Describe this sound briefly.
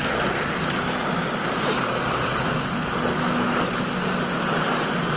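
Steady rushing outdoor noise, mostly wind on the microphone.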